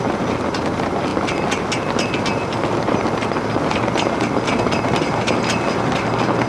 Geunhwa-dong, Chuncheon-si, Gangwon-do, South Korea - at the flagpoles
There is a line of flagpoles at the Korean War Memorial in Chuncheon. This recording was made in association with the early winter wind, and using 2 contact microphones and the external stereo mics of a sony PCM-10 recorder.
1 November 2014, 12:00